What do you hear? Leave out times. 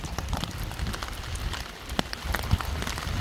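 Steady rain falling, heard as many separate sharp drop hits at irregular moments over a low rumble.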